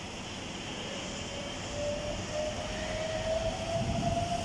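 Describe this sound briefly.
Chiba New Town Railway 9800 series electric train pulling away from the station.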